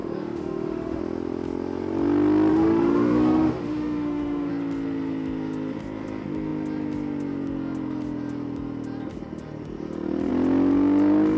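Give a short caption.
Supermoto motorcycle engine under way, its pitch climbing and falling as it accelerates and shifts.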